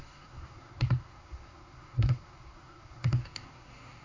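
Separate clicks of a computer mouse and keyboard, about five of them, roughly one a second, as a form is filled in by clicking through its fields and a drop-down list.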